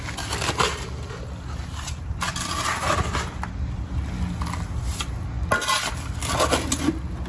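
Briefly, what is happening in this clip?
Shovel scraping and knocking in wet dirt and broken concrete.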